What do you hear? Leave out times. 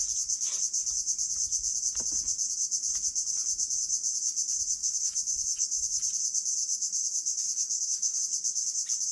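Loud, steady, high-pitched insect chorus, unbroken throughout.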